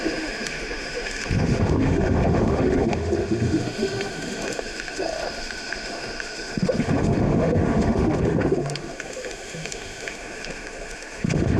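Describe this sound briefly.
Scuba regulator exhaust bubbles heard underwater.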